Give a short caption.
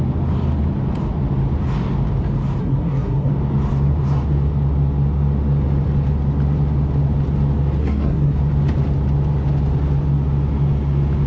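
A car driving, its engine and tyre noise heard from inside the cabin as a steady low drone.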